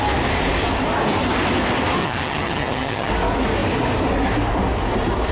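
Big Thunder Mountain Railroad mine-train roller coaster rolling along its track at speed, heard from on board: a loud, steady rumble with clattering and rattling from the wheels and cars.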